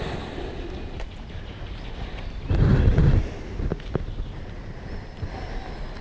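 Paracord being handled and drawn back through a loop, with soft rustling and a few light clicks over the rush of wind on the microphone. A louder low rush comes about halfway through.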